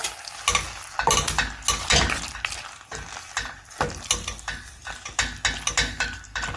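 Wooden spoon stirring rotini pasta with frozen peas and spinach in a stainless steel pan, with irregular knocks and scrapes against the pan.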